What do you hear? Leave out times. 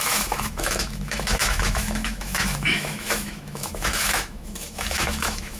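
A handful of paper cut-outs rustling and crinkling as they are handled and packed into a metal tin, in quick irregular clicks.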